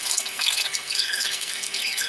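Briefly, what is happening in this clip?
Scattered light clicks, taps and rustles of hands handling cut lengths of NeoPixel LED strip and setting them down on the letter panels, over a faint steady hum.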